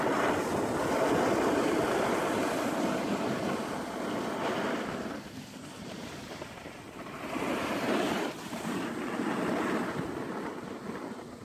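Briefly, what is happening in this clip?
Rushing scrape of sliding on a groomed ski slope, mixed with wind buffeting the microphone.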